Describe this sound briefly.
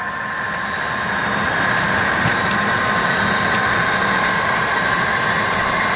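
HO scale model diesel locomotives' engine sound running steadily as a model freight train rolls past on the track, with a few faint clicks.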